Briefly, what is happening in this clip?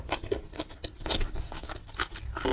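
Close-miked ASMR eating sounds: a person chewing and crunching mouthfuls of food in an irregular run of wet clicks and crunches.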